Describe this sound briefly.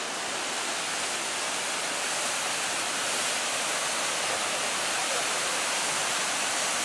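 Steady rushing of the flooded Mississippi River, churning with broken ice.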